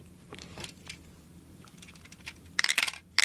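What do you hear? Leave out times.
Hard plastic toy parts handled and set down on a plastic bin lid: scattered clicks and knocks.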